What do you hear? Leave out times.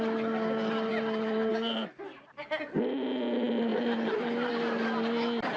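A voice chanting two long, steady held tones going into a trance.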